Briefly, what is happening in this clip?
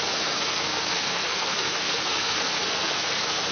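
Radial engine of a Spirit of St. Louis replica monoplane running steadily on the ground, its propeller turning, with an even, unchanging level.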